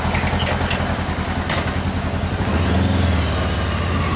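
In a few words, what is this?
motorcycle exhaust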